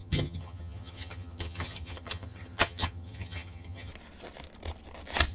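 Small cardboard box of trading cards being cut open with a utility knife and torn open by hand, with tearing, crinkling and scattered clicks of the cardboard being handled.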